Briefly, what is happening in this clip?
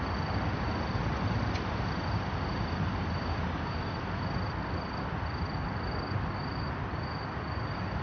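Insects chirping in steady, evenly pulsed trains over a continuous background rush of noise.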